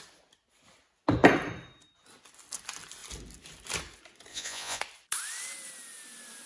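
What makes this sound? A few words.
hammer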